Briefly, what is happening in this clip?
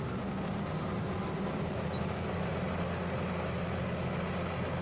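New Holland D180 crawler dozer's diesel engine running steadily under load as it pushes soil with its blade, with the mechanical noise of the working machine over the hum.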